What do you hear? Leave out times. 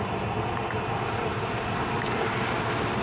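Traeger pellet grill running, a steady whooshing fan noise with a low hum beneath it and a few faint ticks now and then.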